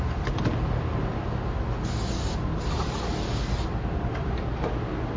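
Aerosol brake cleaner sprayed onto a new brake rotor in two hissing bursts about one and a half seconds in, a short one and then one about a second long, washing off the rotor's anti-rust oil.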